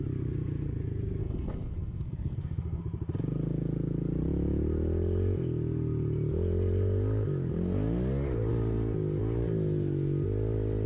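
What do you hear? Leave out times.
Pit bike engine running under way, its pitch rising and falling over and over as the throttle is opened and closed.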